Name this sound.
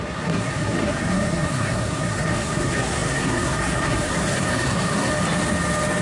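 freight train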